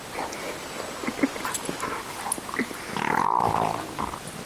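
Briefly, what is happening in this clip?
Two dogs play-fighting, growling in several short bouts between quieter stretches.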